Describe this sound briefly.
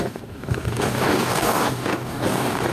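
Rustling and shuffling of tent nylon and groundsheet as a person shifts position and lies back, in irregular bursts.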